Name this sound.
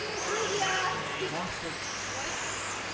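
RC car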